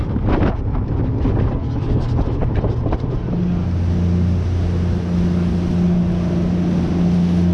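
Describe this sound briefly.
Mercury 40 hp outboard driving a 13-foot Boston Whaler under way, with heavy wind buffeting on the microphone and irregular knocks.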